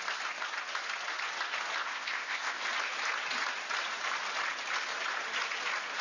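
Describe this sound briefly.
Audience applauding steadily, many hand claps blending into a continuous patter.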